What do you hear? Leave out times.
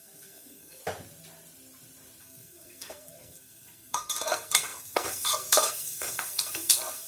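Flat metal spatula stirring and scraping frying onions and spices in a metal pressure cooker pot, with rapid clinks and scrapes against the pot over a frying sizzle.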